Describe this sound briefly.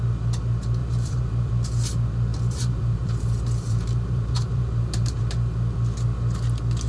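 A knife scraping chopped bell pepper off a paper plate into a frying pan.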